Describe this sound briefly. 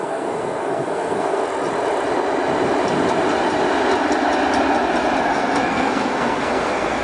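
TEP70 diesel locomotive hauling a passenger train as it approaches.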